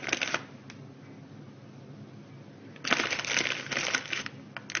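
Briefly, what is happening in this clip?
Small red candies being handled and set onto a pancake on a plate.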